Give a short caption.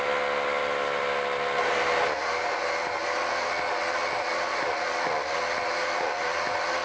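Hammer drill with a 5/16-inch masonry bit drilling through rigid foam board into a concrete wall.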